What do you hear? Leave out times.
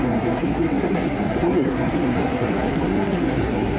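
Steady, even rumble of a heavy night thunderstorm's rain.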